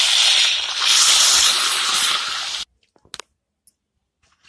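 Small chelwa fish, coated in spice paste, tipped into hot mustard oil in a kadhai: a loud sizzle that cuts off suddenly about three seconds in.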